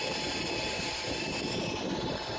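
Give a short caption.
Wind buffeting the microphone in gusts.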